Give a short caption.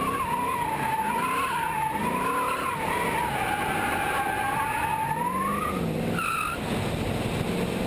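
Pontiac Trans Am's 5.7-litre LT1 V8, with long-tube headers and an aftermarket exhaust, revving up and down while its rear tyres squeal through a drift.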